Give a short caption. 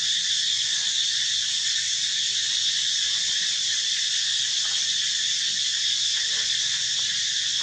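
Steady high-pitched drone of an insect chorus, unbroken and even in level throughout.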